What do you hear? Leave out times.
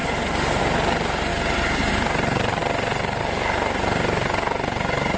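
Aérospatiale SA365N1 Dauphin helicopter lifting off into a low hover and turning, its turbines and rotors running loud and steady, with a steady high whine over the rotor noise.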